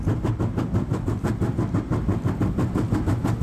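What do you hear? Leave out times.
China Railways JS class 2-8-2 steam locomotive working hard, its chimney exhaust beating in a rapid, even rhythm.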